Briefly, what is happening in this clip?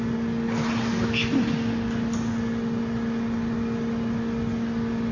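A steady low mechanical hum.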